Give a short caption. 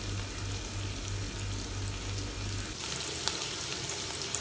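Sliced red onions and minced garlic sizzling in hot oil in a stainless steel pot.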